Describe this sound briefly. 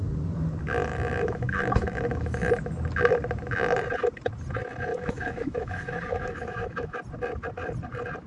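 Automatic transmission fluid glugging out of a plastic quart bottle into a funnel, a quick, uneven run of gurgles as air gulps back into the bottle.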